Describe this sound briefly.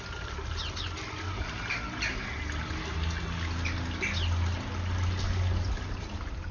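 Steady rush of running water with a low hum under it and birds chirping.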